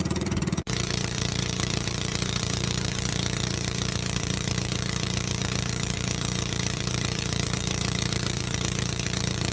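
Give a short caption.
Engine of a motorized outrigger boat running steadily under way, over a hiss of rushing water and wind.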